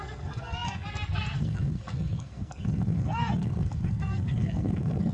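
People talking, with one raised voice a little past halfway, over a loud, uneven low rumble.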